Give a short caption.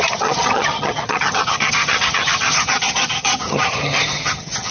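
A Doberman panting rapidly right at the microphone.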